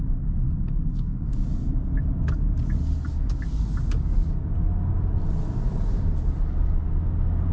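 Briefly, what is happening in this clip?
Inside the cabin of a Kia Sorento 1.6 T-GDI hybrid SUV on the move: a steady low rumble of tyres and powertrain, broken by a few brief hisses.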